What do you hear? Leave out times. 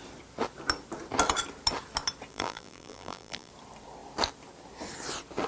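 Close-miked mouth sounds of a person chewing grilled pork belly and kimchi: many short wet clicks and crunches.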